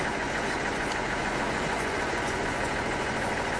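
Off-road vehicle engine idling close by, a steady running sound that holds unchanged throughout.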